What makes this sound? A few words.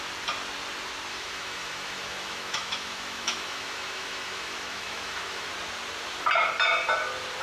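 barbell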